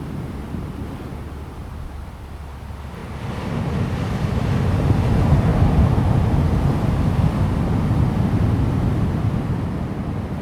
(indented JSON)
{
  "title": "南迴公路 南興, Dawu Township - Sound of the waves",
  "date": "2018-03-23 13:15:00",
  "description": "at the seaside, Sound of the waves\nZoom H2n MS+XY",
  "latitude": "22.31",
  "longitude": "120.89",
  "altitude": "2",
  "timezone": "Asia/Taipei"
}